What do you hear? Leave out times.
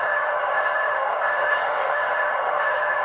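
HO-scale ET44AC model diesel locomotives running past on track: a steady, tinny drone holding several tones.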